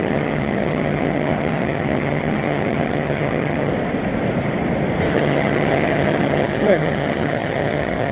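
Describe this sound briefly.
Fast mountain stream rushing over boulders in whitewater: a loud, steady rush of water.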